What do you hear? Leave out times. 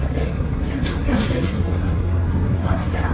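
VDL DB300 double-decker bus engine idling with a steady low hum, heard from inside the bus while it stands still, with passengers' voices talking over it.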